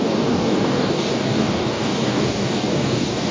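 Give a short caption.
Water spraying onto a car's body and glass in a Christ Varius automatic car wash, heard from inside the closed cabin: a steady hiss of spray and running water.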